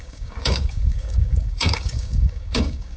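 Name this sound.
knocking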